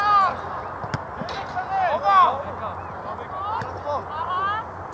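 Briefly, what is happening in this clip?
Footballers and people on the touchline shouting short calls across an open pitch during play, several brief wordless yells rising and falling in pitch over outdoor background noise.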